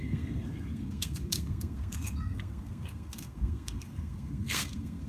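Scissors snipping and duct tape crackling as the tape is cut away from a snake: a string of short sharp clicks, with a longer rasp about four and a half seconds in, over a steady low rumble.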